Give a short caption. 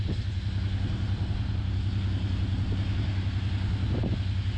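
Diesel locomotive engine approaching the crossing: a steady low throbbing drone that grows gradually louder.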